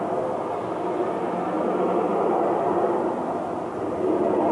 Durweston, Dorset, UK - Chinook passover from Blandford camp.
Blandford Forum, Dorset, UK, April 2012